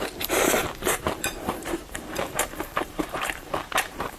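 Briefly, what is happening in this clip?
Close-miked eating of sauced noodles with chopsticks: wet chewing and biting in a dense run of small clicks, broken by several louder slurps of noodles being drawn into the mouth.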